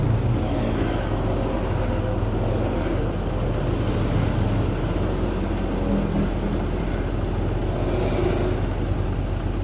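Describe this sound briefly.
Steady low rumble of a running vehicle engine, with no clear changes in pace.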